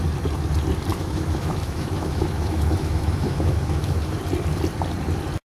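Steady low rumble of kitchen background noise with a few faint ticks, cutting off abruptly near the end.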